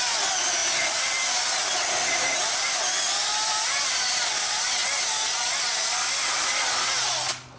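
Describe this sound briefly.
Milwaukee M18 brushless cordless chainsaw cutting straight through a log with two knots.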